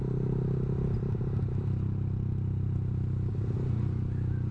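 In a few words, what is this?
motorcycle engine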